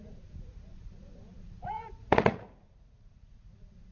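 A short shouted drill command, then a single rifle volley fired together by a guard of honour. The shots land almost as one sharp crack with a brief ring-out: a funeral gun salute.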